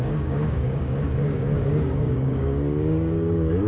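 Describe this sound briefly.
Turbocharged Yamaha Nytro snowmobile's three-cylinder four-stroke engine running at a steady low speed.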